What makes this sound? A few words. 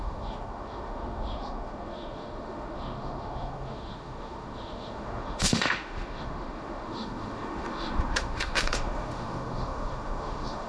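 rifle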